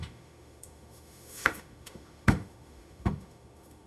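Kitchen knife cutting through a nagaimo (Chinese yam) onto a plastic cutting board: a few sharp knocks a little under a second apart.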